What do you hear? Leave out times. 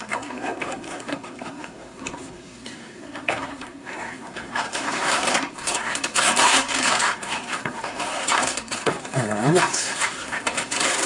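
Sleeved power-supply cables being pushed and pulled through a cable-routing hole in a PC case.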